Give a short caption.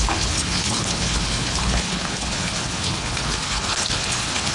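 Battered cauliflower pakoda deep-frying in hot oil in a steel pot.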